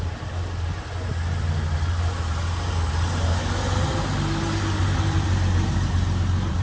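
Mercedes-Benz 300SL Gullwing's straight-six engine running at low speed as the car rolls slowly past, growing louder about one and a half seconds in as it comes close.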